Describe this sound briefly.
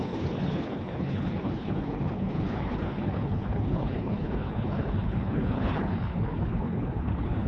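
Twin-engine Airbus A330 jet airliner at takeoff thrust, lifting off and climbing away: a steady, loud engine roar with a thin high whine on top.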